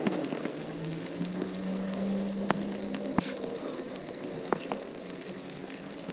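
Stick (arc) welding on the end of a broken truck axle shaft, building it up with weld: a steady crackling hiss with scattered sharp pops. A low steady hum runs under it from about a half to two and a half seconds in.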